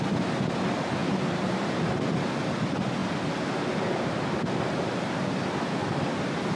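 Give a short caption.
Steady rushing of the Niagara River's churning water below, with wind buffeting the microphone in brief gusts.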